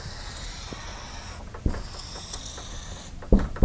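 Dry-erase marker squeaking across a whiteboard in two long strokes as it draws a pair of axes. A few low knocks come near the end.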